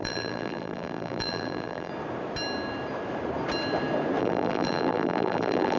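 Level-crossing warning bell ringing, one strike about every second, while a diesel locomotive approaches, its engine and wheels growing louder over the last couple of seconds.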